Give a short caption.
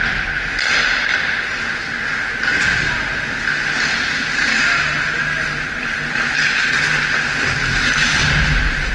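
Hockey skates scraping and swishing on rink ice, with a few sharp knocks of sticks and puck.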